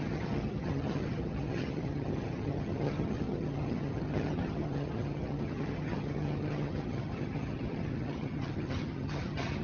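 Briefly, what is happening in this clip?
Budd-built R32 subway train running past on a steel truss bridge.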